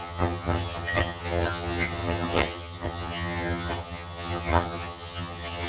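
Mutton bubbling in its own released juices in a metal pot while a spatula stirs it, with scattered scrapes and clicks of the spatula against the pot.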